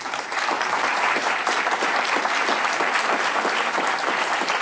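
Audience applauding: steady clapping from many hands that starts right away and holds even.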